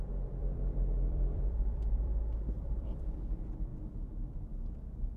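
Steady low rumble of a car in motion, heard from inside the cabin: engine and road drone.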